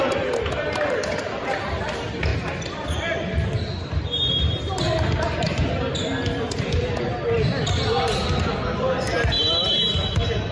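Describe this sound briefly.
Volleyball play in a large gymnasium: players' voices and calls echoing in the hall, sneakers squeaking on the hardwood court several times, and the sharp thuds of the ball being struck and hitting the floor.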